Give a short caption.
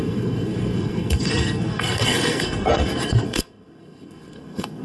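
A woven rope basket is handled close to the microphone.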